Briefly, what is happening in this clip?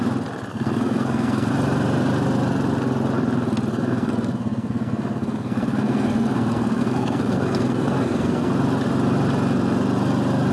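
ATV engine running steadily while the quad is ridden along a trail, its note dipping briefly a few times as the throttle eases off.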